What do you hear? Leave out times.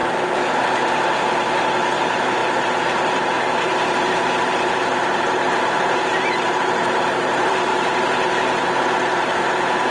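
Diesel engine of a MAZ snowplow truck running steadily while driving, heard from the cab as an even drone with a constant hum.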